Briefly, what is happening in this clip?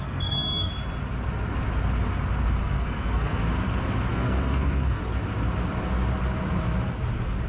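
Steady low rumble of a vehicle engine running.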